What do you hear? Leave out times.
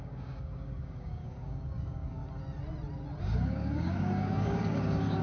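Propane-fuelled Hyster 15,000 lb forklift engine idling.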